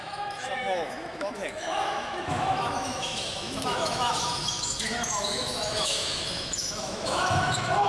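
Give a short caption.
Indoor basketball game: the ball bouncing on the wooden court amid players' voices calling out, echoing in a large sports hall.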